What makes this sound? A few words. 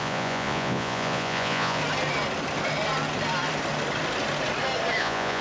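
car engine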